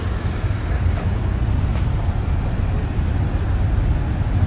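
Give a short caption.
City street traffic dominated by motorbike and scooter engines running and passing.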